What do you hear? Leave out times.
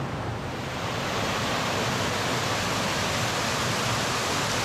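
Rushing river water making a steady hiss.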